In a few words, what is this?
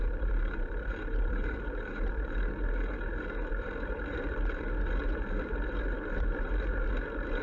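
bicycle ride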